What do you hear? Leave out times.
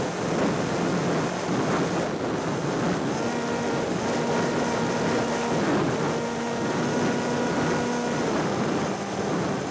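A small aircraft's propeller motor runs with a steady hum over wind rushing across the onboard microphone.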